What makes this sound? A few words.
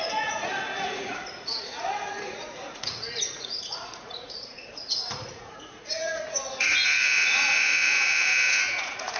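buzzer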